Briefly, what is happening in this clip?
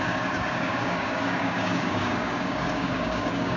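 Electric frozen-fish cutting machine running, a steady mechanical noise that slowly fades.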